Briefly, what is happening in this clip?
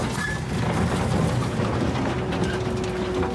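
Arjes Impaktor 250 mobile crusher running with its engine and steadily humming tooth shafts, under a dense, continuous clatter of concrete pieces being broken up in the crushing chamber.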